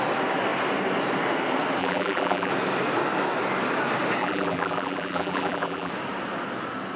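New York City Subway R142 train departing a station, its cars rumbling past with a repeated clatter of wheels on the rails. It grows fainter over the last couple of seconds as it pulls away into the tunnel.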